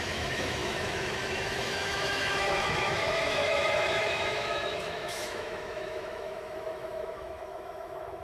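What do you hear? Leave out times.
Double-deck electric multiple unit passing close by: rolling wheels on the rails under a set of high whining tones that slowly drop in pitch.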